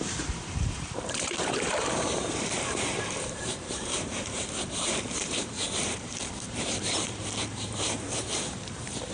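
Close handling noises: a sharp click about one and a half seconds in, then a run of light rustles and clicks.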